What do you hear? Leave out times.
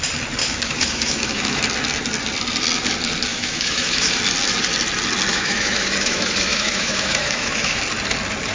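An N scale Bachmann DDA40X locomotive chassis running on track with its shell off: a small motor and newly fitted 3D-printed axle gears whirring, replacements for factory gears that cracked.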